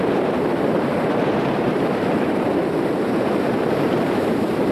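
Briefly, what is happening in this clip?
Sea surf breaking and washing in, a steady rushing noise with no distinct single crashes.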